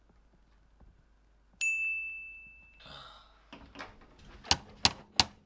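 A single bright ding that starts suddenly and rings out for about a second, then near the end three quick, sharp knocks.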